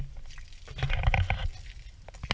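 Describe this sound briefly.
Water splashing and sloshing in irregular bursts, with scrapes and sharp knocks, as an abscess on an Asian elephant's leg is flushed with a hose and pump sprayer.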